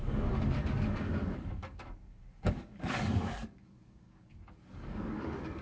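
Household handling noises: a door being opened, a sharp knock about two and a half seconds in followed by a short scraping slide, then softer rustling as a cardboard box is lifted and carried.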